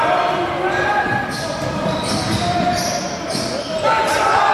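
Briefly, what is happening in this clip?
A basketball being dribbled on a hardwood gym floor, with repeated bounces, mixed with players and coaches calling out during live play in an echoing gym.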